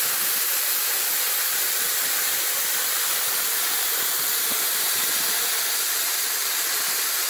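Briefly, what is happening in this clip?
Rushing water of a mountain stream.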